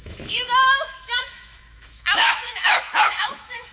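A small dog barking during an agility run, with a quick run of sharp barks in the second half. A handler's voice calls out over it.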